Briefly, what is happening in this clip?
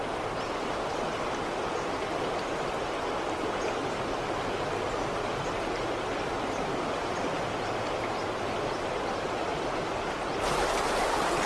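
Mountain stream, a steady rush of flowing water.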